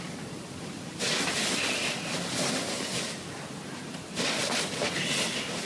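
Bean bag filling rustling and crunching as a Scottish terrier shifts its weight on it, in two bouts starting about a second in and again near the end.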